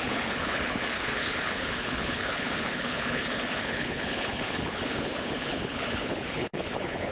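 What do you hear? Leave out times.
Eurocopter EC135 rescue helicopter running on the ground: a loud, steady rush of rotor and turbine noise with a faint high turbine whine held on one pitch.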